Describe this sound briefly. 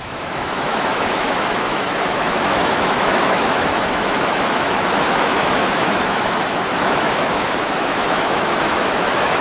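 Heavy rain hammering on a tipi's canvas, heard from inside the tipi.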